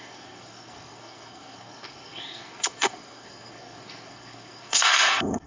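Suppressed rifle shots: two pairs of sharp cracks, one about two and a half seconds in and a louder one about two seconds later, each pair a fraction of a second apart, the second followed by a short burst of noise.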